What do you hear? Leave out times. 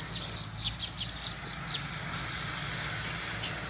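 Outdoor ambience in a cattail field.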